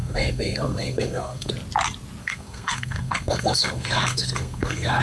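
Hands working artificial nails loose in warm soapy water with a cuticle tool: a quick, irregular run of small wet clicks and squelches, over a faint steady low hum.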